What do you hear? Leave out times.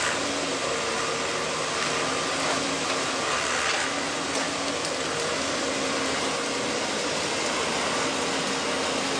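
Valmet 911.3 forest harvester's diesel engine and hydraulics running hard while its SP 561 LF harvester head fells spruce and feeds the stems through, the delimbing knives stripping branches with cracking and swishing.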